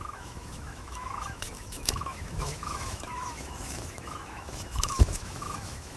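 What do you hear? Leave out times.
Farm fowl calling over and over in short, gobble-like notes, with a few sharp snaps or clicks.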